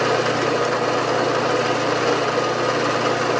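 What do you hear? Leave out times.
Milling machine spindle running steadily while a combination center drill spots a hole in an aluminium workpiece.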